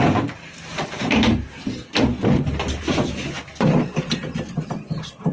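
Clicks and knocks of plastic and metal parts being handled inside the base of a Sharp washing machine as a replacement gear case is fitted, with sharper knocks about one, two and three and a half seconds in.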